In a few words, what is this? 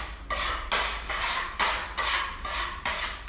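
scraper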